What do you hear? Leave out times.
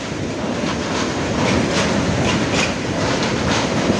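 Freight train of tank wagons rolling past: a steady rumble of steel wheels on rail.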